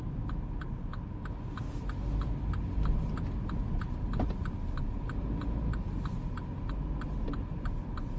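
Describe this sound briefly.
Inside the cabin of a Mini Clubman: low engine and road rumble.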